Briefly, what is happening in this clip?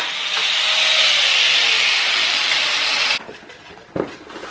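Corded angle grinder cutting metal, a loud steady grinding noise.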